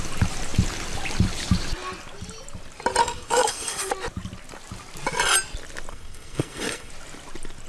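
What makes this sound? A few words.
river water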